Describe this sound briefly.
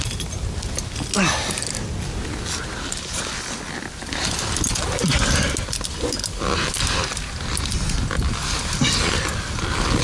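Metal climbing hardware, carabiners and quickdraws on a rope, clinking and jangling now and then as a climber works up the pitch.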